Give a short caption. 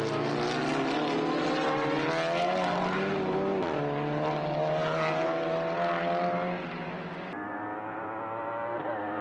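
Racing car engines at full race pace.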